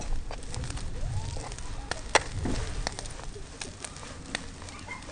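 Wood campfire crackling, with irregular sharp pops scattered over a low steady rumble.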